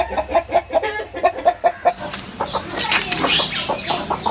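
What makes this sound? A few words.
chicken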